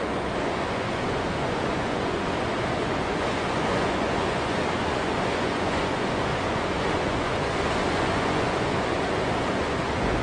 Lanyu Township, Taiwan - Next to the cave
Next to the cave, In the road, Traffic Sound, sound of the waves
Zoom H2n MS +XY